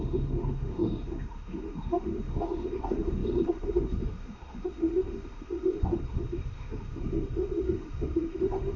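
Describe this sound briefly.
Loud, rushing rumble of a container truck on the move, heard from the cab: engine, road and wind noise.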